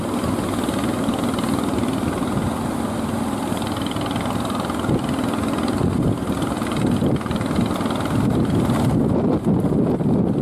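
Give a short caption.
Wooden fishing boats' engines running steadily under a rush of surf and wind on the microphone.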